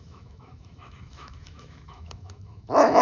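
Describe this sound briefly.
German Shepherd growling while playing with a wooden log.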